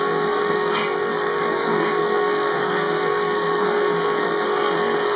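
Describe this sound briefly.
CNC router spindle running steadily while cutting a halftone pattern of dots into a board.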